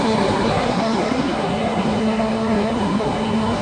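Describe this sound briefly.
WAP-7 electric locomotive and its train rolling slowly into the platform close by: a steady rumble of wheels on rail with a steady hum running through it.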